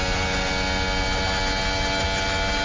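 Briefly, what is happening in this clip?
Mercedes Formula 1 car's 1.6-litre turbocharged V6 hybrid engine, heard from the onboard camera, running flat out at steady high revs on a straight.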